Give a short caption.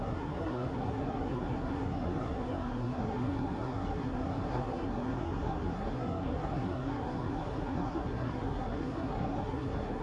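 Steady engine and airflow noise inside a fighter jet's cockpit in level formation flight, an even rush with a faint steady hum that does not change.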